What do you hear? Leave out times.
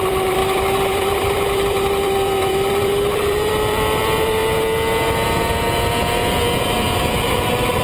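2007 Yamaha R6's inline-four engine at speed on track, heard from an onboard camera.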